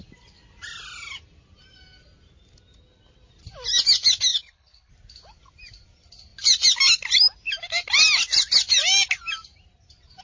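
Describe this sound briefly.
Red-breasted parakeet calling.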